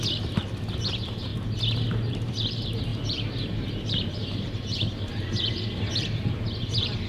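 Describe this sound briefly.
Reining horse loping on arena dirt.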